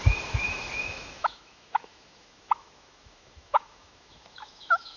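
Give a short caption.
Wild turkey gobbling.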